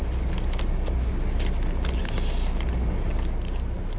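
A moored fishing boat's engine idling, a steady low hum, with a few light clicks over it.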